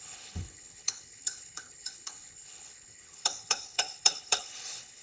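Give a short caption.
Metal teaspoon clinking against the inside of a ceramic mug as tea is stirred: first a few spaced clinks.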